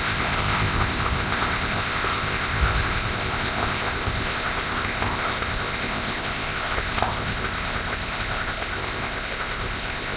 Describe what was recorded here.
a manhole cover on the steep hill leading down pristaniška ulica to the river.